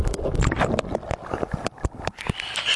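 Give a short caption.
Muffled underwater gurgling and rumble with frequent small clicks, picked up by a camera in a waterproof housing.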